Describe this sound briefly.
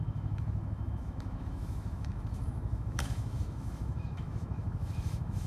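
Footsteps and two sharp heel clicks of ceremonial guards' metal-tapped dress shoes on a stone plaza.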